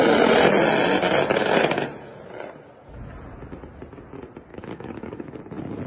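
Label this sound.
gatling cannon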